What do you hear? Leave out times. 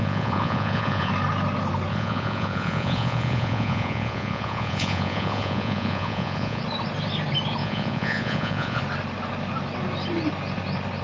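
Distant Mahindra tractor engine running steadily as it works a field with a cultivator, a low constant hum. Small birds chirp over it now and then.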